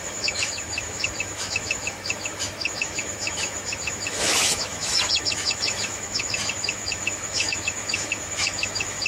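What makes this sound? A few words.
chirping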